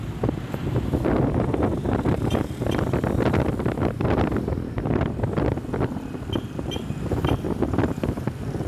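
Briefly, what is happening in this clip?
Wind buffeting the microphone on a moving motorcycle, gusting irregularly over the steady low hum of the motorcycle's engine.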